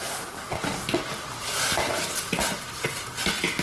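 Soaked rice being tipped from a plastic bowl into a steel pot of boiling water, over the steady bubbling hiss of the boil, with repeated sharp clicks and knocks as the bowl meets the pot.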